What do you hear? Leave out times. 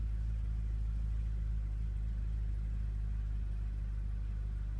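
2006 Corvette Z06's 7.0-litre LS7 V8 idling steadily at about 1,000 rpm, heard from inside the cabin soon after starting.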